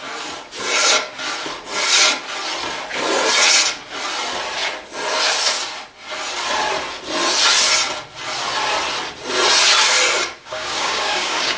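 Combination plane cutting a moulding profile along the edge of a wooden board: repeated shaving strokes, about one a second, each a rasping hiss of the cutter through the wood.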